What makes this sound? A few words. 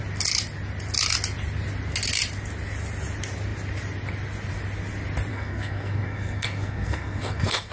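torque wrench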